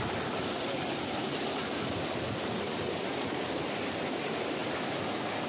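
Shallow rocky stream rushing steadily over and between boulders.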